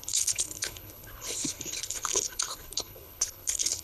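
Close-miked eating: wet chewing with many sharp, irregular crunches as a mouthful of fried fish and sambal is bitten and chewed.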